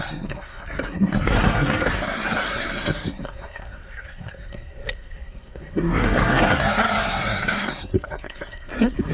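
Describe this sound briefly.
A scuba diver breathing through a regulator underwater.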